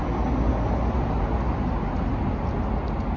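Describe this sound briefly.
Steady low rumble of distant road traffic.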